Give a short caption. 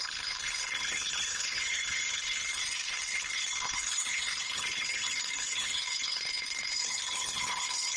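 Antique German gilt mechanical wind-up alarm clock ringing its bell alarm.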